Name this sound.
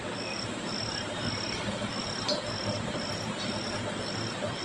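cricket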